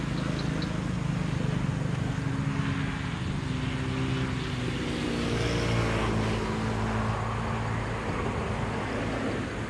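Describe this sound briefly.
A motor vehicle passing on the nearby road.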